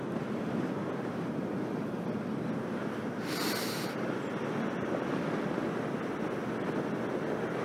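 Wind rushing over a helmet-mounted camera's microphone on a moving motorcycle, a steady roar with muffled road and engine noise beneath it. A brief sharper hiss about three seconds in, as the rider turns his head to the side.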